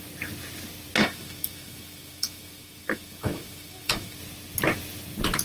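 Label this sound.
computer mouse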